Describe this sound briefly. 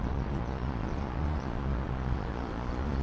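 Street traffic.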